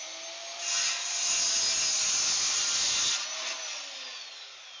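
Handheld electric circular saw spinning up with a rising whine, then cutting through a wooden board for about two and a half seconds. The cut ends sharply about three seconds in, and the motor's whine falls away as the blade winds down.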